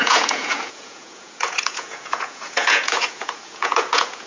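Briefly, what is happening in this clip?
Hands working a plastic motor mount and wires into a foam model-plane fuselage. First a few small clicks.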